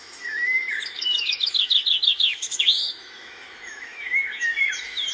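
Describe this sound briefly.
Box cutter slicing through packing tape and cardboard in several loud bursts of fast rasping strokes. Birds chirp throughout.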